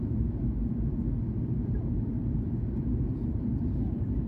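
Steady low roar of jet engines and rushing air heard from inside the cabin of a Ryanair Boeing 737 airliner in flight.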